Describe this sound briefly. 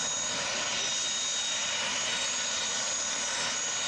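An Embraer E175 jet airliner's engines on the runway, fading as it moves away.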